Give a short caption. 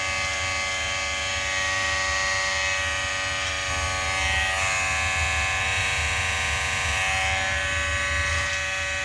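Corded electric hair clippers, guard removed, running with a steady buzz as they trim a sideburn close.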